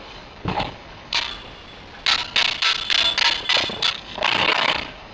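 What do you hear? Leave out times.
Hard objects knocking and clattering in a kitchen.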